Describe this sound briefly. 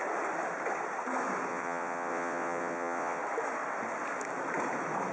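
Kayak paddles dipping into and pulling through calm water, a steady wash of water with scattered small splashes and drips as several kayaks are paddled along.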